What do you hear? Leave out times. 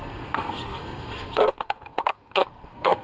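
Tennis ball bounced several times on a hard court, a series of sharp knocks.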